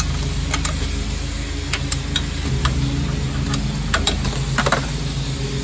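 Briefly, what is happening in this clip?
Hand tools working the bolts of a steel power steering reservoir bracket: scattered metallic clicks and clinks from a ratchet and wrench.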